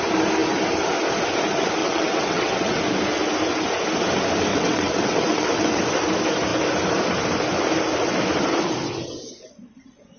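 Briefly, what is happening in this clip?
Toilet-roll rewinding machine running, a steady loud mechanical hum and hiss from its rollers and drive.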